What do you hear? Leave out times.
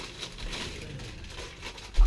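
Rummaging and handling noises: light rustling and small knocks.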